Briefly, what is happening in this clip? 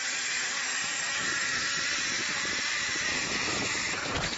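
Zipline trolley pulleys running fast along a steel cable with a steady whirring hum, mixed with wind rushing over the microphone.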